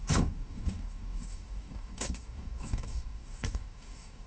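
A few sharp knocks and clicks as the mobility scooter's small front wheel is slid off its axle stub and handled. The loudest knock comes about a third of a second in, with three lighter ones in the second half.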